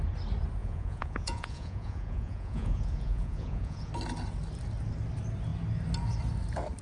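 Light clinks of utensils against cookware: a quick cluster about one and a half seconds in and a few more later, over a low steady rumble.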